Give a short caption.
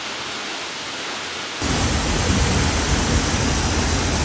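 A waterfall's steady rush of falling water.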